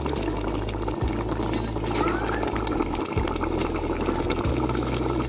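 Thick sauce with chunks of beef liver simmering in a pot, bubbling and popping steadily.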